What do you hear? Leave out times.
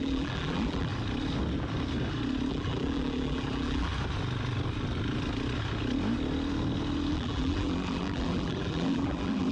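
Enduro motorcycle engine heard from an onboard camera while riding a forest trail.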